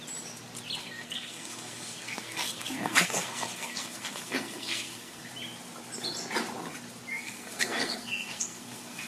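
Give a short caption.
A Bugg puppy and a Boston terrier playing together, with a few brief, faint dog sounds scattered through.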